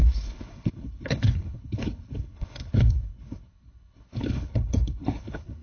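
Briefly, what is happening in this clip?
Irregular knocks, clunks and rattles of hand work under a car's dashboard: a clutch master cylinder and its loosened pedal assembly being wiggled and pulled free.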